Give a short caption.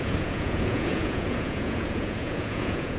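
Ocean surf breaking and surging against a volcanic rock shore, a steady roar, with wind buffeting the microphone.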